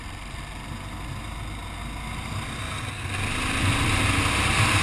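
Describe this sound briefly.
Kawasaki KLR650 single-cylinder engine running under way on a dirt trail, mixed with wind buffeting on the microphone.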